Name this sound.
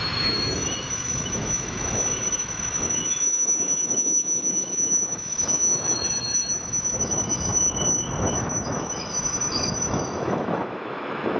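train wheels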